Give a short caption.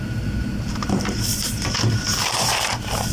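Paper rustling and crinkling in a few short bursts as a sheet is handled over a spiral notebook, over a faint steady thin background tone.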